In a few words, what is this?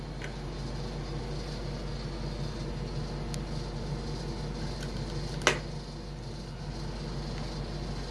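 plastic bottle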